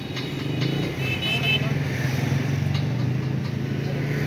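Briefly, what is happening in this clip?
A motor vehicle engine running steadily, its low hum stepping in pitch a few times.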